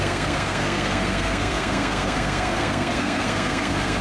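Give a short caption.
Metal-cleaning machine running steadily: a constant hum over a broad hiss, with no change in level.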